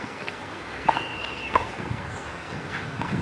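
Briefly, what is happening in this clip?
Tennis rally on a clay court.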